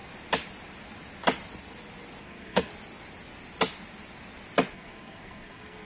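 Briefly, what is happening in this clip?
Blade chopping branches in a tree.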